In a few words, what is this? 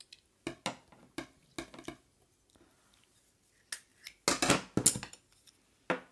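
tongs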